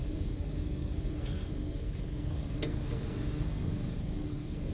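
Steady low machine rumble with a few light metallic clicks as a strap filter wrench is fitted and worked on a diesel fuel filter: one about two seconds in, another near three seconds, and a sharper click near the end.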